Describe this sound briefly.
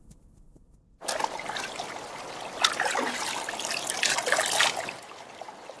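Water trickling and splashing around a large conch shell held in shallow river water.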